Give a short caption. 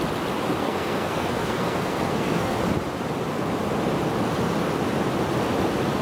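Sea surf: waves breaking and foam washing in over a rocky shore, a steady, continuous wash of water noise.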